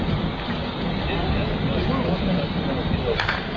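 A single sharp crack of a softball bat striking a ball, about three and a half seconds in, with faint voices in the background.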